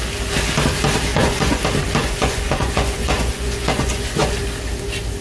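Wooden spoon scraping and knocking around a stainless steel pan as red wine deglazes the simmering tomato and vegetable mixture, loosening the browned bits from the bottom. It comes as irregular scrapes and taps, several a second, over a faint steady hum.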